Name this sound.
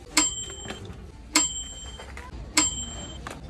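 ding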